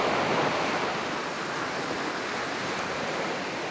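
Small surf breaking and washing up a sandy beach: a steady rush of waves, a little louder in the first second.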